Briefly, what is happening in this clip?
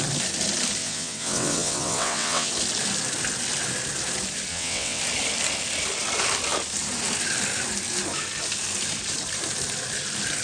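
Water running and splashing onto the plastic inner walls of an old refrigerator as it is rinsed out.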